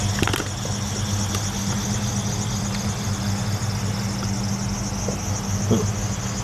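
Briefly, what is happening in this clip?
Small homemade pentabellow compressed-air engine running on a model boat: a high hiss of escaping air that weakens as it runs, over a steady low hum.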